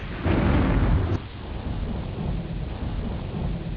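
Heavy rain with a loud rumble of thunder in the first second and a half, then the rain going on steadily.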